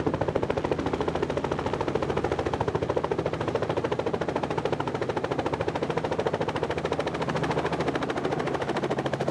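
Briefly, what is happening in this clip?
Small helicopter's rotor beating in rapid pulses over its running engine as it comes in and lands.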